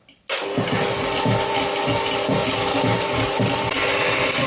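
Electric stick blender with a whisk attachment starting about half a second in and running at a steady speed, whisking sugar into a wet red velvet cupcake batter in a glass bowl; it winds down just before the end.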